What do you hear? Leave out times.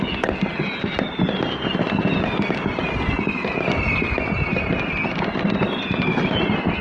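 Fireworks going off around a neighbourhood: scattered cracks and bangs.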